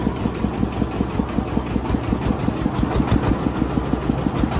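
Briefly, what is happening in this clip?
Engine driving a cart-mounted sugarcane juice crusher, running steadily with an even, pulsing beat.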